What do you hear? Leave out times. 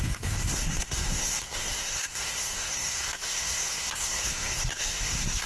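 A hoe digging into the soil around a taro plant.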